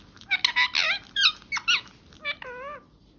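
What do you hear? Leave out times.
Indian ringneck parrot (rose-ringed parakeet) calling: a quick run of short squeaks.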